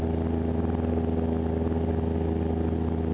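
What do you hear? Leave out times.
Cessna 172S's four-cylinder Lycoming IO-360 engine and propeller running steadily in flight, heard inside the cockpit as an even, unchanging drone.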